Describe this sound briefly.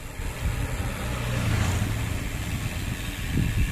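Wind buffeting the microphone of a camera on a moving bicycle, with road noise from the ride: a steady rushing noise with gusty low rumble.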